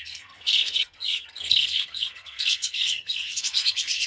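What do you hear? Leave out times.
A flock of budgerigars chattering and squawking continuously, many birds calling over one another in a dense, unbroken chirping.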